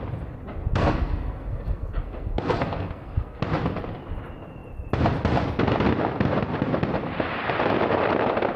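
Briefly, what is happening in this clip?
Fireworks display.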